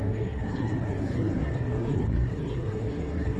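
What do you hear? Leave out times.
Running noise inside a c2c electric passenger train moving at speed.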